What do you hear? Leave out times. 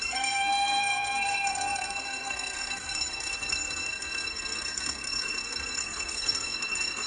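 Fowler 7F 2-8-0 steam locomotive No. 88 approaching up a gradient, working hard.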